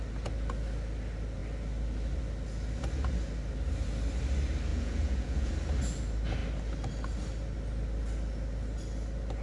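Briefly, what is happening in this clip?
2012 Ford Focus 2.0-litre four-cylinder turbodiesel idling steadily, a low rumble heard from inside the cabin, with a few light clicks over it.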